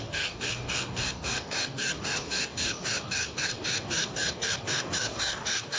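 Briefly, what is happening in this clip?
Simulated steam chuffs from a battery-powered LGB Stainz model locomotive.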